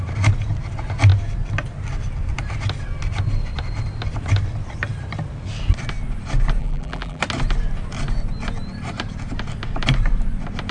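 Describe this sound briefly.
A steel chisel cutting into a timber beam.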